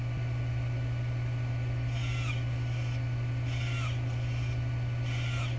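Hobby servo motor moving three times, each a short whir of about half a second with a falling pitch, about one and a half seconds apart, over a steady electrical hum. Set to an 80° angle, the servo arm does not quite press the 3D printer's touchscreen.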